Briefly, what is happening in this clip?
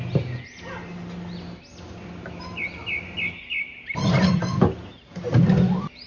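A bird chirping in repeated quick runs of short, high notes, mixed with knocks and rattles from wooden kitchen drawers being slid open and things in them being handled.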